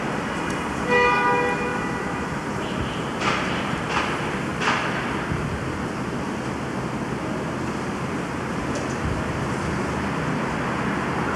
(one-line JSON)
{"title": "Ambient sounds from the Xingfuyicun 8th alleyway (upside the Worker Stadium north Rd) - Ambient sounds from the Xingfuyicun 8th alleyway", "date": "2021-09-21 18:03:00", "description": "This site is mapped and based on the satellite image. You will hear the sounds of the residential area consist of engines ignition, urban construction and some misty ambient voices by the pedestrian.", "latitude": "39.93", "longitude": "116.44", "altitude": "48", "timezone": "Asia/Shanghai"}